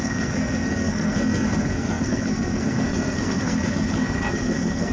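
Rotax Junior Max kart's 125 cc two-stroke engine idling steadily while the kart sits stationary.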